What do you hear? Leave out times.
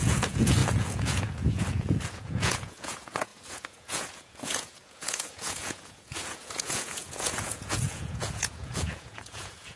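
Hurried footsteps crunching and rustling through dry fallen leaves and twigs on the forest floor, with a couple of stretches of heavy breathing.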